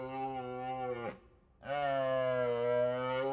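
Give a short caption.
Cow mooing.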